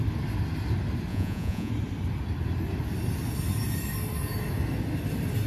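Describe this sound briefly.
Double-stack intermodal container train rolling past, its wheels giving a loud steady rumble on the rails.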